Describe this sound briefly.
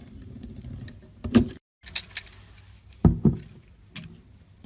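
Knife blades carving bars of soap. Dry, crumbly soap crackles and breaks apart under the blade, and firmer soap is sliced and shaved, with scattered sharp cracks as pieces snap off.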